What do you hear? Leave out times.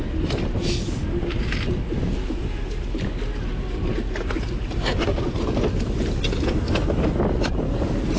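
Wind buffeting the microphone over a steady low rumble, with scattered sharp clicks and taps.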